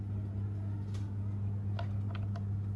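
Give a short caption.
Workshop machine motor humming steadily, with a scattering of light clicks and taps.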